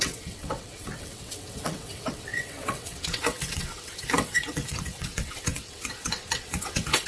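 A utensil stirring thick almond-flour waffle batter in a glass bowl: irregular clinks and taps against the glass with a wet stirring sound, quicker and louder in the second half.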